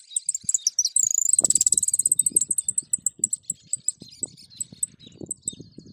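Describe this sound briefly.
Caged saffron finch singing: a run of high chips and notes.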